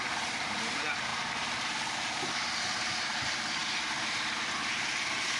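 Water splashing and churning steadily at the surface beside a boat, over the low, steady hum of the boat's engine running.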